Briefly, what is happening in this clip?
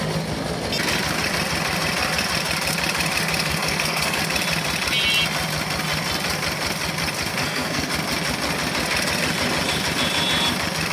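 Motor-driven sugarcane juice machine running steadily, its ribbed steel rollers crushing sugarcane stalks fed between them.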